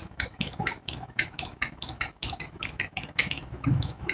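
Whiteboard duster rubbed across a whiteboard in quick back-and-forth strokes, about four or five a second, an even scratchy swishing as the marker writing is wiped off.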